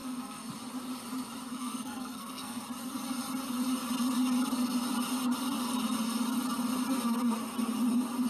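Honeybees buzzing at a hive entrance, a steady wavering hum that grows louder about halfway through as the bees fly close to the microphone.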